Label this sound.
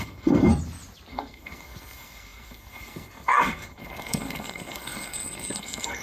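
dog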